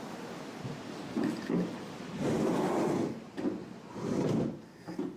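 A few scattered knocks and thumps with a short rustling swell in the middle; the loudest is a single thump a little past halfway, and a sharp click comes near the end.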